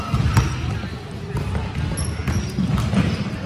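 A basketball dribbled on a hardwood gym floor, bouncing several times. Short sneaker squeaks come in over background voices.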